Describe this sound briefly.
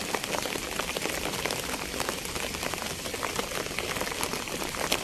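Steady rain falling: an even hiss of drops with dense fine ticks.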